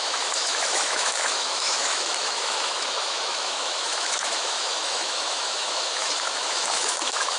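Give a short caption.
Shallow mountain river rushing steadily over stones, heard from within the current.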